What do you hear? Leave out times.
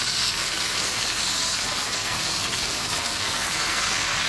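Water from a hose spray nozzle washing concrete buildup off a concrete mixer truck's metal chute: a steady hiss of spray striking and running down the chute, like a heavy rainstorm.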